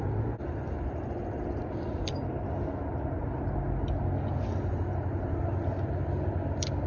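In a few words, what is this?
background noise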